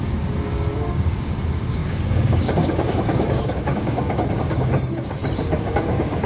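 Caterpillar crawler bulldozer's diesel engine running steadily at a low rumble, with metallic clanking and clicking joining in from about two and a half seconds in.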